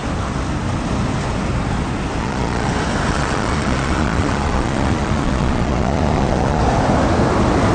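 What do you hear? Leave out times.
Road traffic noise: a steady rushing hiss with a heavy low rumble, swelling a few times as vehicles pass.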